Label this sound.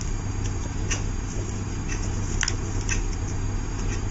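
budgie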